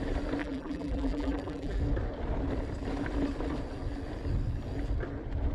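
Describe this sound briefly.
Norco Torrent Steel mountain bike rolling down a dirt singletrack trail: a continuous rumble of tyres and wind on the microphone, scattered knocks and rattles over bumps, and a steady humming buzz that swells and fades.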